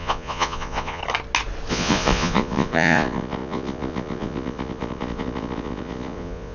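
Plastic Coca-Cola bottle being handled and its cap screwed back on, with sharp clicks and crackles of the plastic. About three seconds in there is a louder knock as the bottle is set down on the table, followed by a fading run of fine ticks.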